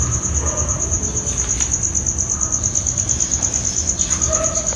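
An insect trilling steadily in the background: one high, rapidly pulsing tone that does not let up.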